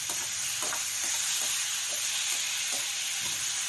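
Onions, tomatoes and peas sizzling steadily in mustard oil in a kadhai, while a slotted metal spatula stirs them with irregular scrapes and taps against the pan.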